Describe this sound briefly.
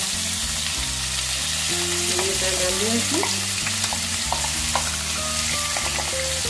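Coarsely ground onion sizzling in hot oil in a frying pan as it is scraped in from a steel grinder jar and stirred with a wooden spatula, with a few scattered knocks and scrapes of the jar and spatula against the pan.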